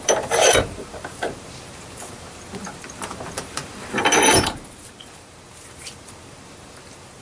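Steel bench vise being worked by its sliding handle: two short bursts of metal clatter with a light ring, about half a second in and again around four seconds in.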